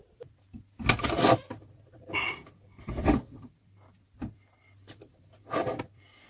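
Handling noises as a phone camera is carried down into a kitchen sink cabinet: irregular knocks, bumps and rustles, the loudest about half a second in, near the middle and near the end, over a faint steady low hum.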